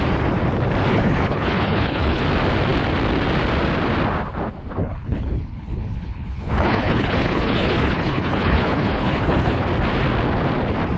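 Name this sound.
wind noise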